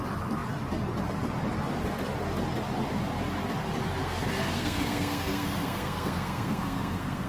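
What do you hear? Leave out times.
City street traffic: a steady low rumble of car engines and tyres on the road.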